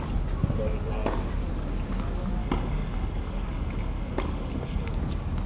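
Tennis balls being struck with rackets in a practice rally: sharp pops of ball on strings about every second and a half, over a murmur of voices.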